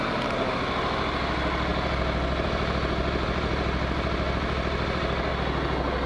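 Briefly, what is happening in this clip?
Honda CTX700's 670 cc parallel-twin engine idling steadily.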